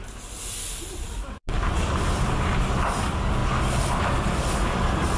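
Steady outdoor background noise with a low rumble. It drops out for an instant about one and a half seconds in and comes back louder.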